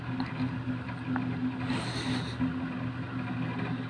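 A steady low hum with faint background noise, fairly quiet, and a brief faint hiss about two seconds in.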